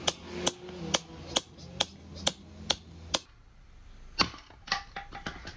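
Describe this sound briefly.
Wood being chopped.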